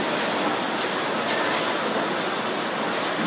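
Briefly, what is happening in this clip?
Steady machine noise of a robotic palletizing line, the robot arm and roller conveyors running.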